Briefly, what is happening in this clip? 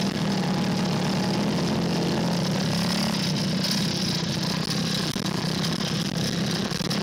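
Small off-road vehicle engine running loud and steady while driving over rough trail, close to the microphone with noise from the ride.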